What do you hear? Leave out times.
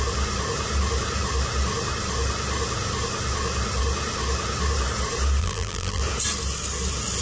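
Belt grinder running with a steel kitchen knife blade held against the abrasive belt: a steady grinding hiss over the motor's hum.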